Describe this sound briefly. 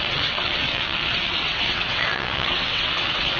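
A large mass of European goldfinches crowded into crates, all calling at once: a dense, continuous high twittering chatter that merges into an even sizzle-like hiss.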